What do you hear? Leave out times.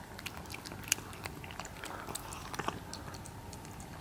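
A kitten and an adult cat chewing wet chunks-in-gravy cat food from a plastic tub.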